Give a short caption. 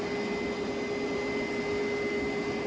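Hoover SteamVac Dual V upright carpet cleaner running on a rug, a loud steady motor whine with a high tone held throughout.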